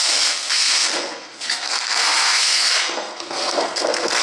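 Peel ply being pulled off a cured composite layup by hand: a crackling rip as the fabric tears away from the hardened resin, in about three long pulls.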